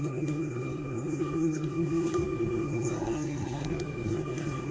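Steady cabin hum of an Airbus A319 airliner on the ground: one even, unbroken tone over a low rumble.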